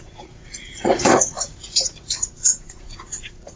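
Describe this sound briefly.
Dry-erase marker tapping and dragging on a whiteboard as a dashed line is drawn.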